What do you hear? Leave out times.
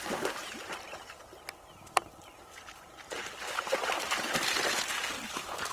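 African wild dogs splashing and running through a shallow muddy pool.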